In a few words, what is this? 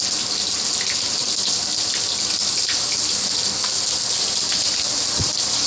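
water spray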